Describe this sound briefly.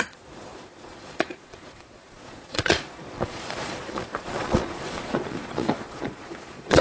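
Bostitch 16-gauge pneumatic crown stapler firing 2-inch staples into the wooden boards of a beehive super: a series of sharp shots with lighter knocks of wood between.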